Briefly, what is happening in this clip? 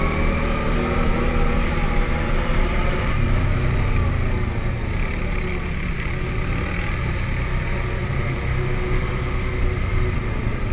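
ATV engine running while riding a snowy trail.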